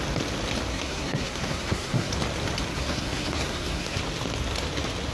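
Heavy drizzle falling steadily, with scattered sharp drop taps on the shelter roof; two taps stand out louder, at about one and a half and four and a half seconds in.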